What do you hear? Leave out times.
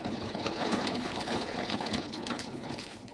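Heavy thunderstorm rain pouring down, with the sharp ticks of single drops hitting nearby surfaces.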